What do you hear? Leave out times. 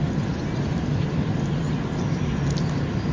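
Great Lakes freighter Herbert C. Jackson passing close, its machinery giving a steady low rumble, with a few faint high chirps over it.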